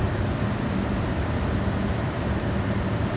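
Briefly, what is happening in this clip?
Steady background rumble and hiss with a low hum, unchanging throughout, typical of urban traffic and machinery noise.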